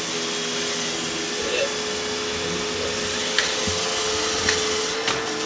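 iRobot Roomba i7+ robot vacuum running on a tile floor: a steady whirring hiss over a constant hum, with three light clicks in the second half.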